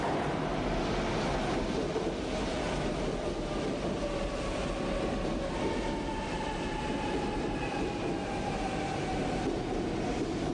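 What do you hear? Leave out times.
E1 series double-decker Shinkansen ('Max') pulling into a platform and braking, its running noise carrying a whine of several tones that slowly fall in pitch as it slows.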